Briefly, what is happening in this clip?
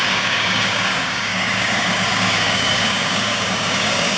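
Twin-engine jet airliners running on the ground.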